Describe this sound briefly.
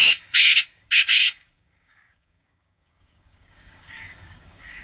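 Black francolin calling.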